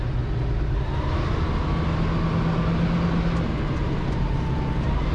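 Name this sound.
truck engine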